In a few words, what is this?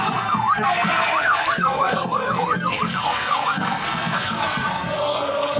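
siren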